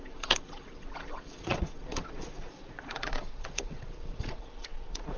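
Scattered sharp clicks and knocks of a spinning reel and rod being handled in a boat, with a faint steady hum joining about halfway through.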